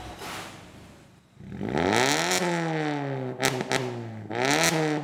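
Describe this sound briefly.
Mazda 3 hatchback on an Indojaya Valvetronic aftermarket exhaust with its valves closed, idling.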